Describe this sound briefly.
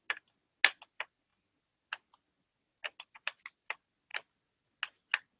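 Calculator keys being pressed: about twenty short, sharp clicks at an uneven pace, some in quick runs, as a sum is keyed in.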